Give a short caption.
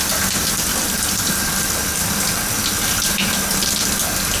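Shower running, water spraying and spattering into the tub with scattered drips and splashes.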